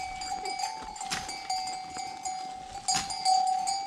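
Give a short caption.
A livestock bell in a grazing flock of sheep clanking and ringing on.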